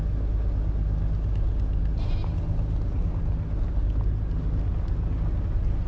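A goat bleats once, briefly, about two seconds in, over the steady low drone of the idling truck.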